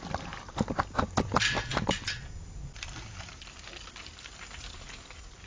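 Hands squelching and kneading squid and octopus pieces in a wet chili marinade in a metal bowl. A fast run of wet slaps and clicks lasts about three seconds, then the handling goes quieter with a few faint clicks.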